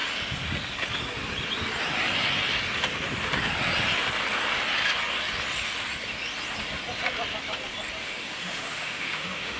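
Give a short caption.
Electric 1/8-scale on-road RC cars racing on an asphalt track: a hissing whoosh of tyres and motors that swells and fades in waves as the pack passes.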